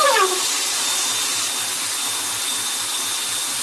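Dyson Airwrap hot-air styler running with its curling barrel: a steady rush of air with a thin, steady high whine from its motor. A short voice sound rises over it at the very start.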